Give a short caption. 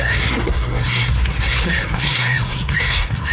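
A bird calling.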